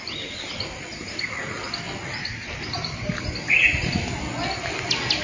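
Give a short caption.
Outdoor ambience with birds calling now and then.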